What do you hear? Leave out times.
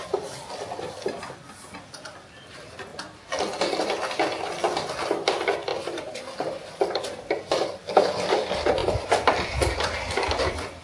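Cooking pots, pans and metal utensils being handled: scattered clinks and knocks.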